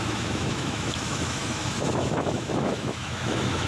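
Road noise and wind rushing past the open window of a moving vehicle, over a steady low engine hum.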